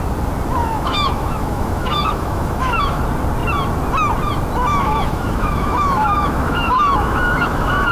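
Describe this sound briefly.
A flock of geese honking, many short calls overlapping.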